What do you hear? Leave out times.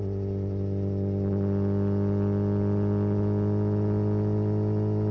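Suzuki B-King's inline-four engine and exhaust under way, with a deep note. The engine revs up in gear.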